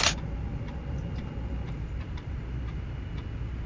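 A Canon DSLR shutter firing once about a fifth of a second in, a short sharp clack. Faint scattered ticks and a steady low hum run underneath.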